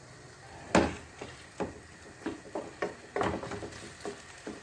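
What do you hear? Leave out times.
Wooden spatula knocking and scraping against a nonstick frying pan as egg is spread over grated potatoes: a string of light knocks.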